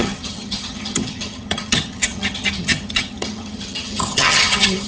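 Small precision screwdriver clicking and scraping on tiny screws in a tablet's metal frame, with a louder brief clatter about four and a half seconds in over a faint steady hum.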